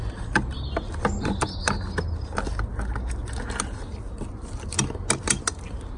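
Irregular light metallic clicks and clinks from a Toyota Auris gearbox's clutch fork and release bearing as they are fitted and worked back and forth by hand.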